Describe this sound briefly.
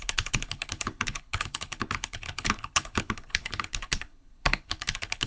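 Continuous fast typing on a Matias Dvorak Pro keyboard fitted with Matias Quiet Click tactile switches, Alps-style, whose slider dampeners have been removed.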